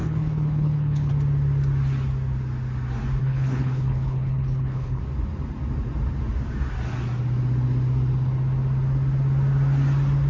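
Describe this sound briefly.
Maserati GranTurismo's V8 running at a steady cruise.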